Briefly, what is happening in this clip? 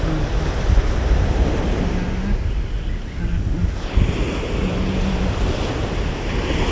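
Small shore-break waves breaking and washing up a sandy beach, with wind buffeting the microphone.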